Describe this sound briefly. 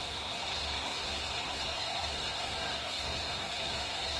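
Film projector running steadily: a continuous mechanical whir and clatter from its motor and film-advance mechanism.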